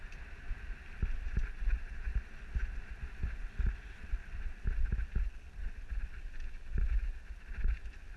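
Mountain bike descending a rough dirt trail, heard from a helmet camera: a low rumble of wind on the microphone over a steady higher hiss, with a dozen or so knocks and rattles as the bike hits bumps.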